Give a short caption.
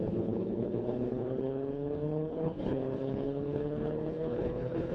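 A 2003 Honda CBR F4i's 600cc inline-four engine pulls away and accelerates, its pitch climbing and dropping back at each upshift.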